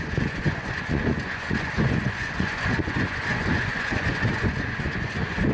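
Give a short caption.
Wind buffeting the microphone of a camera on a fixed-gear track bike riding at about 30 mph, with a steady high-pitched hum of tyres and drivetrain under it.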